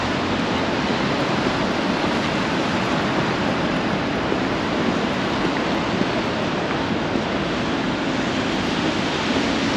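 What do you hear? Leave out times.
Steady hiss of city traffic on rain-wet streets.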